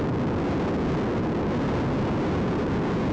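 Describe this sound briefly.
Steady, loud rush of wind on a vehicle-mounted camera's microphone at highway speed, mixed with engine and road noise.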